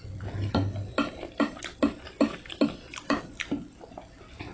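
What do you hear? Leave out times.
Close-miked chewing of a mouthful of cheesy spaghetti.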